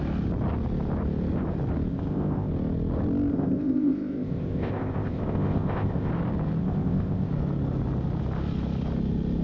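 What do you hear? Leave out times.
Suzuki RM-Z450 motocross bike's four-stroke single-cylinder engine running hard on a ride, its note rising and falling as the throttle opens and closes.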